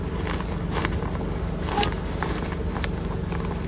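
Hands rummaging through the pockets of a fabric backpack: soft rustles and a few light clicks, over a steady low hum.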